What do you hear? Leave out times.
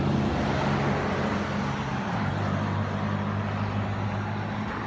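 Road traffic noise from a car passing on the road.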